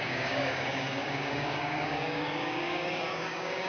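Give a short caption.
Several Mini-class racing karts' small two-stroke engines buzzing around the circuit, their pitches rising and falling as the karts accelerate and lift through the corners.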